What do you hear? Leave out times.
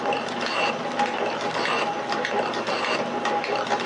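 Metal shaper running under power, its ram stroking back and forth as the tool takes cuts in a metal workpiece.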